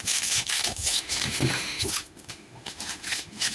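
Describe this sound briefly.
A foil collector booster pack being torn open by hand, its wrapper crackling and ripping in a quick run of sharp crinkles.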